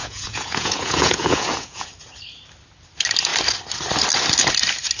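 Light rustling and crinkling with scattered small clicks. It breaks off into a second of dead silence and then comes back as denser crackling.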